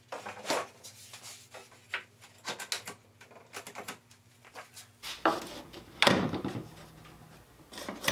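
A long wooden board handled against a workbench: scattered light knocks and clicks, with louder scrapes of wood rubbing on wood about five and a half seconds in and again near the end.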